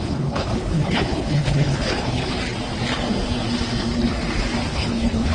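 Jet ski running at speed close by, its engine a steady drone that grows stronger in the second half, over a constant rush of water spray and wind.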